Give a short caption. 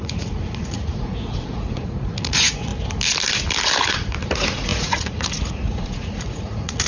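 Plastic packaging of an L.O.L. Surprise doll ball being torn open and crinkled in the hands, in irregular short bursts.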